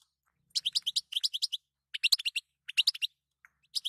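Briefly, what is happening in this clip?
European goldfinch twittering.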